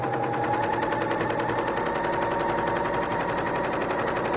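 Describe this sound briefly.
Serger running a two-needle narrow cover stitch at steady speed.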